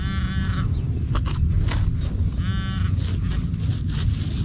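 Nokta Legend metal detector sounding a target tone three times as the coil is swept back and forth over a signal, each tone lasting about half a second, with a few sharp clicks in between.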